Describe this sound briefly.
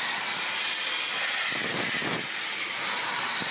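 Narrow-gauge steam locomotive Countess pulling away.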